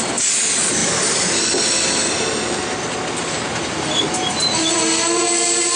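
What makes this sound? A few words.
passenger train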